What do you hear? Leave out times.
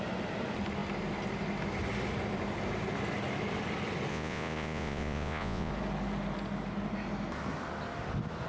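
A 1962 Ford Thunderbird's 390 cubic-inch V8 driving on the street, heard from the roadside: a steady engine hum with tyre and road noise.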